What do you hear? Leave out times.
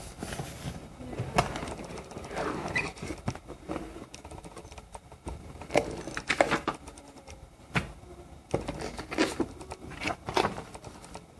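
Cardboard product box being opened and handled by hand: the lid and paper inserts rustle, with scattered light taps and clicks of fingers on cardboard.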